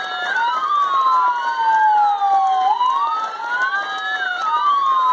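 Sirens of several police vehicles wailing together, out of step with each other, each sweeping up and down in pitch over a couple of seconds.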